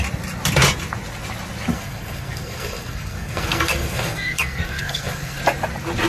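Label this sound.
engine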